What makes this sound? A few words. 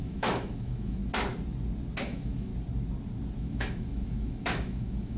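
hand clap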